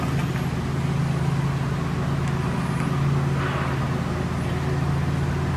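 A steady low mechanical hum, with a few faint clicks of plastic blower parts being handled and fitted.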